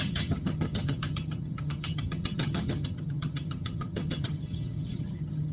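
Fingertip tapping rapidly on a picture-book page, pressing a printed button many times in quick succession, several taps a second, stopping about four seconds in. A brief rustle of the book follows near the end.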